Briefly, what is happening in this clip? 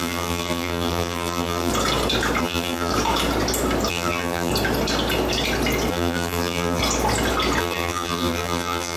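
Blended habanero pulp and Everclear pouring from a glass jar into a cheesecloth-lined stainless steel strainer, the liquid trickling and dripping through into a glass measuring cup below, with a steady patter of small irregular drips.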